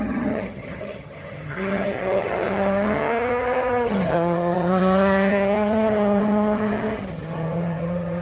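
Rally car engine at high revs as the car approaches and passes on a gravel stage. Its note climbs, dips sharply for a moment about four seconds in, then is loudest as it goes by, and the pitch drops and fades near the end.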